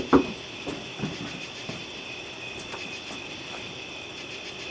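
Three quick knuckle knocks on a front door at the very start, then a steady high trilling of crickets.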